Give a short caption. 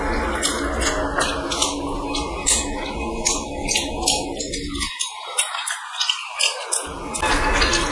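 Fingers mixing rice and a crunchy fried topping into curry on a plate, close-miked.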